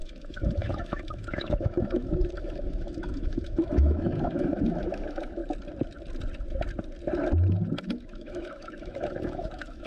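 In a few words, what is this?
water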